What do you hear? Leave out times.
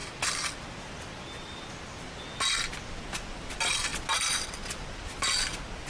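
Short metallic jingling clinks, seven in all at irregular spacing, from a walking monk's staff striking the ground as he goes.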